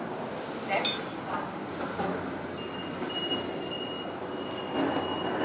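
Light rail train running close by: a steady noise with a thin high whine that sets in about halfway through and holds.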